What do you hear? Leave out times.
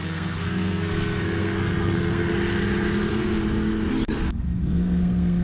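Drag-racing car engines revving at the strip, loud.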